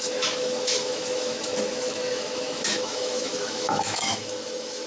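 Chopped onion and tomato scraped off a wooden chopping board into a pressure cooker, with a few light knocks and a louder clatter of kitchenware about three and a half seconds in. A faint steady hum runs underneath.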